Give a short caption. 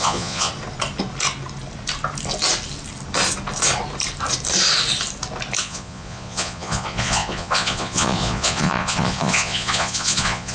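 Close-miked eating sounds: wet chewing, lip-smacking and sucking as meat is pulled apart by hand and eaten, with many short irregular smacks and clicks.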